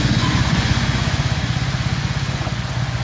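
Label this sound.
vehicle engine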